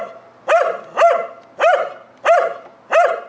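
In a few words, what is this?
dog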